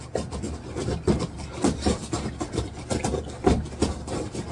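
Someone eating noodles with a metal fork from a ceramic bowl: a run of short slurps, smacks and clicks, with two sharper, louder ones about two seconds in and again near four seconds in.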